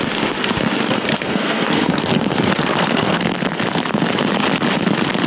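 Heavy rain and a rushing flooded river: a dense, crackling hiss of falling water that grows slightly louder.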